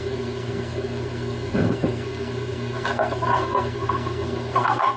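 Hard plastic parts of a food processor being handled on a countertop: a dull thud about two seconds in, then a few clicks and knocks, the loudest near the end, over a steady low hum.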